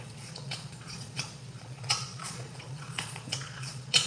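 Close-miked chewing of French fries: a run of short, wet mouth clicks, several a second, with sharper ones about two seconds in and about four seconds in, over a steady low hum.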